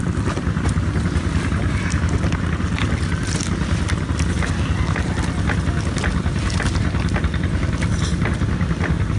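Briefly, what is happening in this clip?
Two Komodo dragons tearing at a goat carcass in dry brush: scattered sharp crackles and snaps over a steady low rumble.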